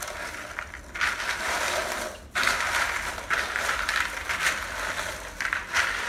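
Oil-coated mini pretzel twists clattering and scraping against a plastic mixing bowl as a spatula stirs them, in repeated strokes with short pauses between.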